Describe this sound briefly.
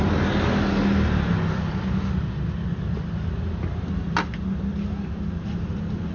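Roadside traffic.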